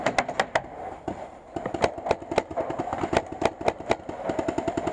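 Paintball markers firing: a string of sharp pops, quickening about three and a half seconds in to a rapid run of roughly ten shots a second, over a steady hum.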